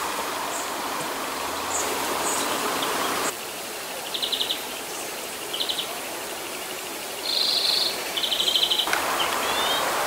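Small songbirds chirping and trilling: a few short high chirps, then several quick rattling trills in the middle, over a steady outdoor hiss.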